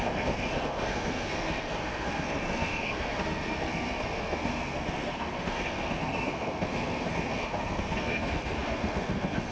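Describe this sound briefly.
WAP7 electric locomotive and its red passenger coaches passing at speed, a loud steady rumble of wheels on rail with clickety-clack over the rail joints.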